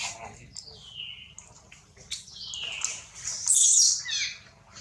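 Newborn macaque crying in thin, high-pitched squeals: a few short calls that slide downward in pitch, with the loudest cry a little less than four seconds in.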